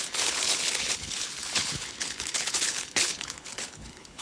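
Clear plastic bags crinkling as a bag packed with small resealable baggies of resin diamond-painting drills is handled and the baggies are tipped out onto the canvas. The crinkling eases off near the end.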